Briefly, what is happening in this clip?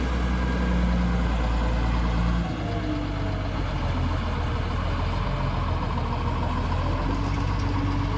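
Caterpillar 140G motor grader's six-cylinder diesel engine running steadily while the grader works its blade through dirt.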